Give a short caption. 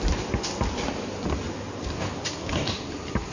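Handling noise from a camcorder carried on a handheld pole.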